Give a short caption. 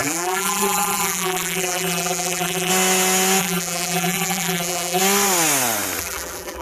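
Chainsaw running at high speed while cutting through a tree trunk.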